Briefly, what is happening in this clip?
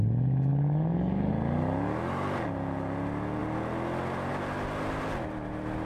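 Mercedes CLK63 AMG's M156 6.2-litre V8 under hard acceleration.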